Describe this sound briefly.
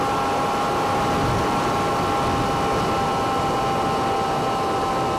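Electric motor and pusher propeller of a 6S-powered Funjet model jet, heard on board in flight: a steady high whine over heavy wind rush.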